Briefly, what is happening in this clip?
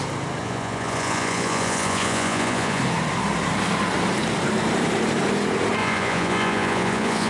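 Road traffic: cars running along a street.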